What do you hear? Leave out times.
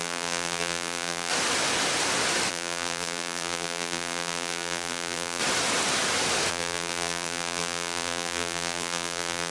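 Steady rush of flowing river water, an even hiss that does not change.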